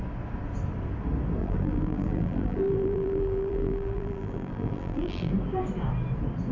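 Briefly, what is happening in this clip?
Running noise inside a KTM Class 92 electric multiple unit in motion: a steady low rumble of wheels on the rails, with a steady high tone and occasional clicks.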